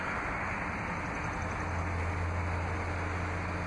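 Steady outdoor background noise: a hiss, with a low hum that comes in and strengthens about one and a half seconds in.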